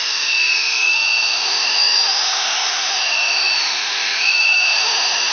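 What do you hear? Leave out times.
Handheld electric drill with a paddle mixer running steadily, churning cement-based tile adhesive in a plastic bucket.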